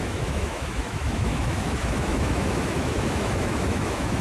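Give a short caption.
Fast creek water rushing and splashing over rocks in white-water rapids, a steady loud hiss.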